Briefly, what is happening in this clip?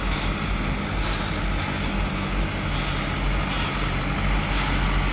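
Diesel dump truck engines idling and running.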